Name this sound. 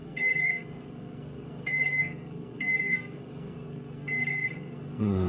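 microwave beeper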